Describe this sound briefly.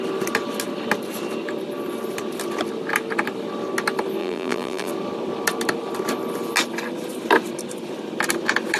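Scattered light clicks and taps of small hard objects being handled, some coming in quick rattling runs, over a faint steady hum.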